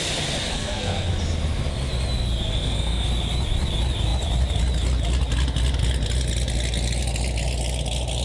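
Chevrolet C7 Corvette's V8 running at low revs as the car rolls slowly past and pulls away, a steady deep exhaust drone.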